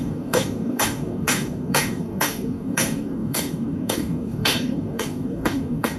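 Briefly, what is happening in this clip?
Hand hammer striking a red-hot steel bar on an anvil.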